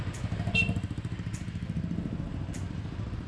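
Motorbike engine running steadily under way, heard from the pillion seat amid street traffic, with a brief high beep about half a second in.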